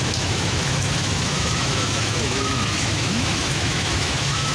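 Steady rain falling on a tarpaulin canopy overhead, an even hiss with no rhythm, with low voices faintly in the background.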